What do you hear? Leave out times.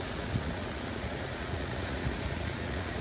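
Steady rushing hiss of a high-pressure water jet from a hose nozzle spraying onto wet silt, over a continuous low engine-like rumble.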